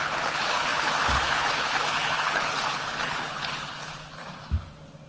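Audience applauding, faint, starting at once and dying away about four seconds in, with a soft low thump near the end.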